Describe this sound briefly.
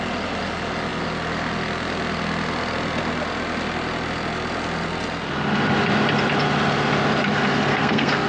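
Excavator's diesel engine running steadily with a deep hum.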